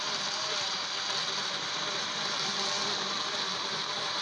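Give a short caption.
Electric countertop blender running steadily at full speed, whirring through liquid cake batter.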